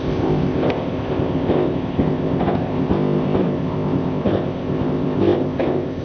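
Tokaido Line local train running over a steel truss bridge, heard from inside the carriage: a steady rumble with a wheel clack about once a second.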